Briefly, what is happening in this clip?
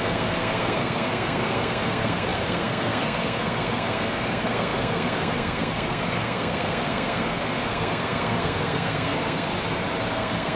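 A jet turbine running steadily on the ramp.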